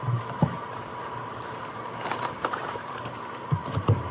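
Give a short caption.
Study things being set down on a wooden desk: a few knocks as a laptop sleeve, books and a tablet are stacked.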